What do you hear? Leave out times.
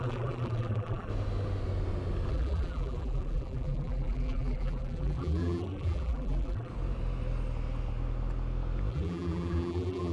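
Kawasaki ZX-6R inline-four engine under way, over steady wind noise.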